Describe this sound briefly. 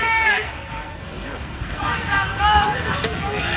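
Voices shouting and calling out on a soccer pitch, over a steady low outdoor rumble.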